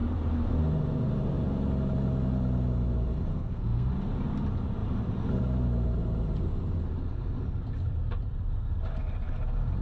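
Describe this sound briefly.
Semi truck's diesel engine downshifting through the gears of a manual transmission as the truck slows. The engine note changes step by step several times, with the revs raised by the throttle before each lower gear is taken.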